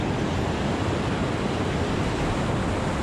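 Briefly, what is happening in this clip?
Ocean surf breaking and washing over shallow sand, a steady rush of water.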